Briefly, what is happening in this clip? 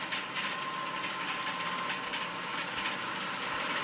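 A steady, noisy drone with a faint high tone running through it, slowly growing louder, played through a television's speaker.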